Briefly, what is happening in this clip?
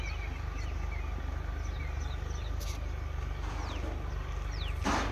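Outdoor birdsong: many short chirps that sweep down in pitch, scattered irregularly, over a steady low rumble.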